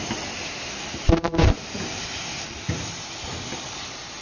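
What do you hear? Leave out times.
Automatic foldable N95 mask-making machine running: a steady hiss.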